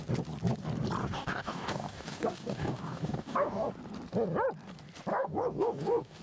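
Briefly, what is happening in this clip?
Laika hunting dogs digging at a burrow, with scratching in soil and dry grass.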